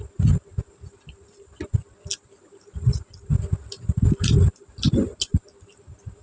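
Fingers mixing rice into chicken curry on a steel plate: irregular wet squishes and clicks, busiest around the middle.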